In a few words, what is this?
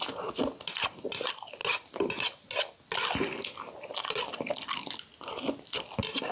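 eating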